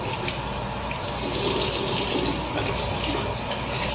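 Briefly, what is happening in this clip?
Bathroom sink tap running steadily into the basin while the face is rinsed with water by hand.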